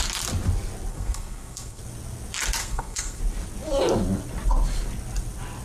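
Scattered sharp clicks and rustles from a Newfoundland mother dog and her puppy playing on the floor. About three and a half seconds in there is one short, falling whine.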